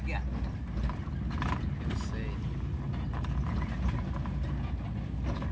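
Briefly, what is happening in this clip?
Car engine and road noise heard from inside the cabin while driving slowly through town streets: a steady low rumble, with low voices now and then.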